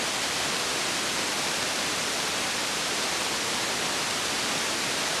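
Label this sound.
tape hiss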